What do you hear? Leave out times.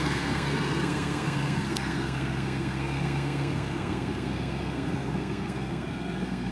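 Kubota M6040SU tractor's diesel engine running steadily under load as it pulls a rotary tiller through flooded paddy mud.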